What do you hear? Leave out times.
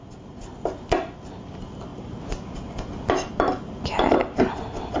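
Chef's knife chopping garlic on a wooden cutting board: a few separate knocks.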